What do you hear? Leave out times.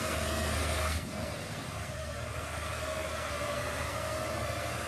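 Automatic car wash machinery running around the car: a steady rushing noise over a low rumble and a steady hum.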